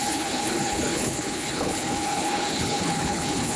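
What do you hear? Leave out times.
Jet airliner noise on the apron: a continuous rush with a steady high whine held throughout.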